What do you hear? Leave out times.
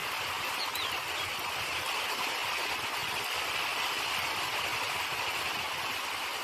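Steady rain falling, a dense even hiss.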